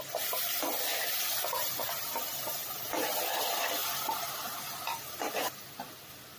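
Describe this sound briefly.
Ground coconut-onion paste sizzling as it is dropped into hot oil in a kadai, with a steel spoon clicking and scraping against a plastic mixer-grinder jar as the paste is scraped out.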